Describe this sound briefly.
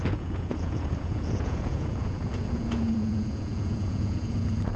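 Harley-Davidson Street Bob's V-twin engine running steadily while riding, with wind and road noise.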